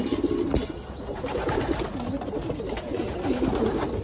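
Several racing pigeons cooing, overlapping low calls that rise and fall, with a few sharp clicks among them.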